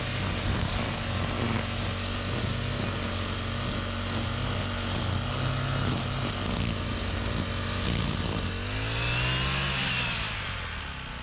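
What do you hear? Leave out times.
Petrol brush cutter with a nylon trimmer line running at high speed, cutting grass along stones.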